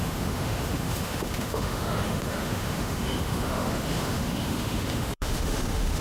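Open wood fire burning, with a few faint crackles and knocks over a steady low background; the sound drops out for an instant about five seconds in.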